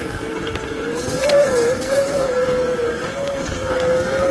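Front brushless hub motor of a home-converted electric mountain bike whining steadily under throttle, its pitch wavering a little up and down with speed, over tyre noise on a wet gravel path.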